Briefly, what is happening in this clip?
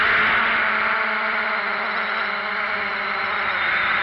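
Small drone's electric motors and propellers whining steadily, the pitch sliding up and down now and then as the motors change speed.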